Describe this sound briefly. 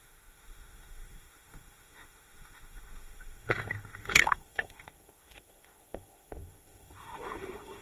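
Underwater sound picked up by a submerged camera in a river.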